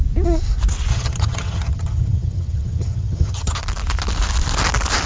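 A seal pup gives one short, squeaky call about half a second in, over a steady low rumble. From about three and a half seconds in comes dense crunching and scraping as the pup shuffles across snow right beside the microphone.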